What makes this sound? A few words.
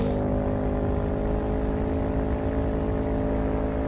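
paramotor engine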